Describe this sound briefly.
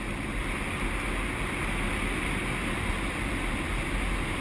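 Airflow rushing over a GoPro during a paraglider flight.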